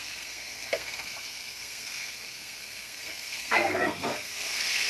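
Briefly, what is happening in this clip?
Garden hose spraying a jet of water onto pigs and the concrete pen floor: a steady hiss.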